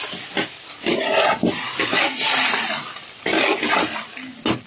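Flat spatula stirring and scraping a watery tomato-onion masala around a kadhai, with irregular clicks and scrapes against the pan over a faint sizzle.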